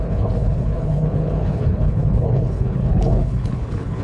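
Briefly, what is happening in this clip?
Mercedes-Benz C63 AMG Edition 507's 6.2-litre V8 exhaust rumbling at low, steady cruising speed, heard from inside a following car.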